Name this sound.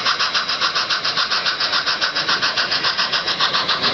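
model train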